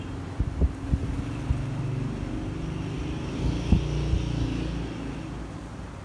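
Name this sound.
vehicle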